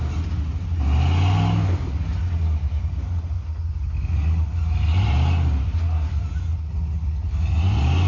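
Classic Ford Bronco's engine revving in short pushes, about three times a few seconds apart, as the truck crawls under load up through a rock slot.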